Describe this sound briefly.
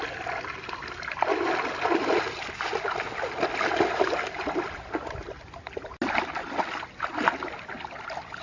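Shallow muddy water splashing and sloshing in uneven surges as hands and a woven bamboo basket are worked through it.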